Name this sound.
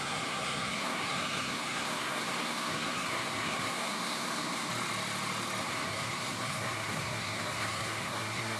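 motorcycle engine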